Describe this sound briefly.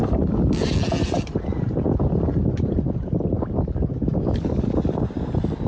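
Wind on the microphone and sea noise around a small boat.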